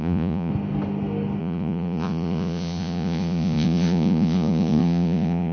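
Hoover front-loading washing machine running with a steady low hum while an over-sudsed load swishes in the drum. The swishing picks up about two seconds in, and there is a single knock near the end.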